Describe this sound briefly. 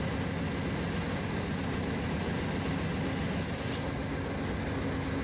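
GE P42 diesel locomotive running steadily while stopped at the platform.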